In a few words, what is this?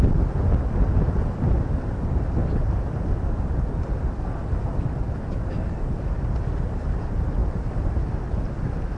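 wind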